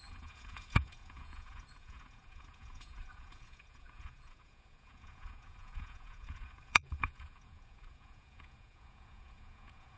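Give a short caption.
Mountain bike riding over a dirt forest trail, heard from a camera mounted on the bike: a steady rumble and rattle of tyres and frame over the ground.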